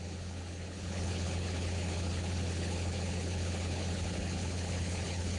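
Tractor-driven 8-inch grain auger on a 540 PTO unloading dry shelled corn: a steady low engine hum with an even rush of grain over it, a little louder from about half a second in.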